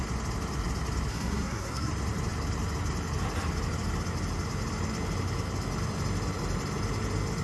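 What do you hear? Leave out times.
2007 Ford F450's 6.0-litre Power Stroke V8 turbo diesel idling steadily, with a few short clunks.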